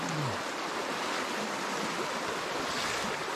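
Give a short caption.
Shallow river water rushing over rocks.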